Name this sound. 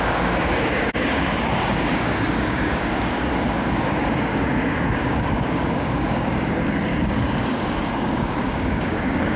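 tram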